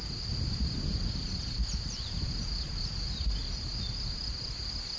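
Wind rumbling on the microphone, with a couple of sharper gusts, over a steady high chirring of crickets; a bird chirps faintly about two seconds in.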